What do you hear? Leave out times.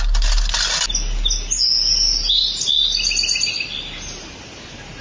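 Birds chirping in short bursts while a deep bass note dies away.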